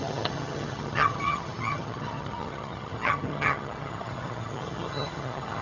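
A dog yelping in short, high, sharp yips, seven of them in three quick clusters, over a steady low hum.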